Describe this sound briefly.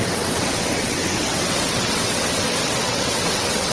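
Steady rush of a shallow, fast-flowing stream.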